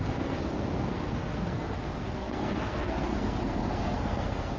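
Steady rush of wind on the microphone over the wash of sea water around a moving boat.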